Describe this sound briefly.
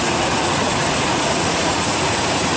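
Large band sawmill sawing through a teak log: a loud, steady mix of motor noise and the blade's hiss in the wood.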